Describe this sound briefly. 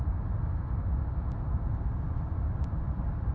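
Steady low rumble of a car on the move, road and engine noise.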